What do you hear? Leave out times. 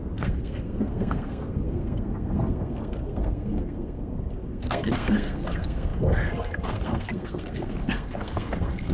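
Water sloshing and splashing against a boat hull.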